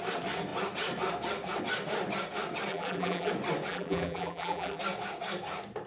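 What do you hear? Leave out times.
Hacksaw cutting back and forth through the soft aluminium lock body of an ABUS four-wheel combination bike lock, in quick even strokes; the blade bites easily into the soft metal.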